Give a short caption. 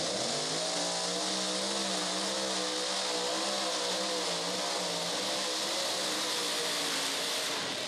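Two-wheel-drive pulling truck's engine at full throttle under load.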